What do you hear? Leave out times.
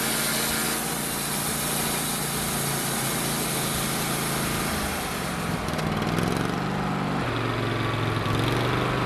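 A portable bandsaw mill's gas engine runs steadily under load while the band blade saws along a log, with a dense cutting hiss over the engine.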